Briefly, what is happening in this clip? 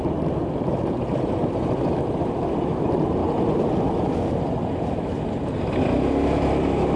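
Honda PCX 125 scooter's single-cylinder four-stroke engine running on the move, with wind rush on the rider's body-worn microphone.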